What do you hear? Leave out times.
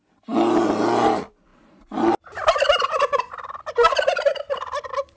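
A run of animal calls.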